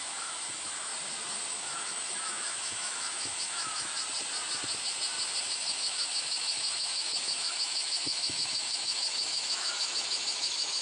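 Summer cicadas in a steady high-pitched chorus. A pulsing call of about three pulses a second swells in from the middle and becomes the loudest sound.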